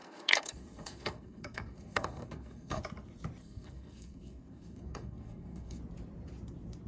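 Irregular light metallic clicks and clinks: a screwdriver turning out small screws, and small metal parts and a cover plate being handled on an aluminium engine case.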